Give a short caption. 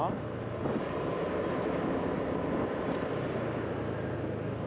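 Busy city street traffic heard from a moving motorbike: a steady mix of motorbike engines and road noise, with occasional horn toots.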